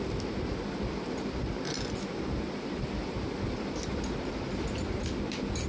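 Metal spoon stirring vermicelli kheer in a metal pot: light scraping, with sharp clinks against the pot about two seconds in and several more near the end, over a steady low rumble. The vermicelli is almost cooked in the milk.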